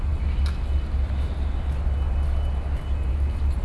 Weiwuying Metropolitan Park, Kaohsiung City - in the Park
Sparrows, Sitting in the Park, Birds singing, Traffic Sound